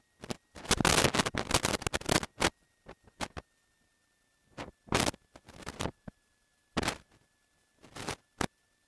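Short bursts of static-like rustling noise that cut in and out, with dead silence between them and a faint steady high tone underneath. This is the pattern of a gated cockpit headset/intercom audio feed opening briefly on mic noise rather than on speech.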